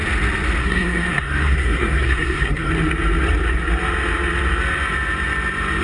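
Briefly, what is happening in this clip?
Westfield race car's engine heard from the open cockpit at racing speed, its note rising and falling through the corners.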